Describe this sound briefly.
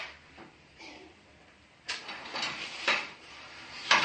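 Handling noises as a shoulder strap with metal snap hooks is clipped onto a plastic fishing-rod tube: a string of short clicks, rattles and scrapes.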